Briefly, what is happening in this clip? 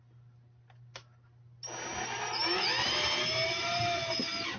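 Cordless drill driving a screw through a light fixture into the ceiling.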